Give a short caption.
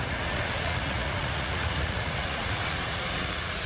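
Boeing 777-200ER airliner's jet engines during its landing rollout: a loud rumbling roar that gradually fades.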